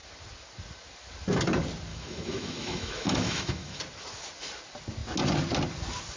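Three heavy metal clunks with some rattling between them, from parts being worked loose while dismantling an old Belarus MTZ-52 tractor. The clunks come about one and a half, three, and five and a half seconds in, the last two the loudest.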